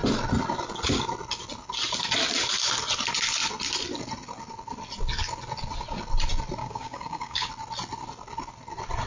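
Fishing tackle being handled and set down: crinkly rustling of plastic packaging, loudest about one and a half to three and a half seconds in, with scattered clicks and light knocks.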